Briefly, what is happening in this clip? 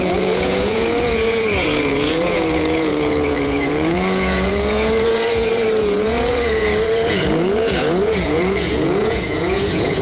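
Sport motorcycle engines revving hard during stunt riding, the pitch climbing and dropping again and again, with tyres squealing on the pavement.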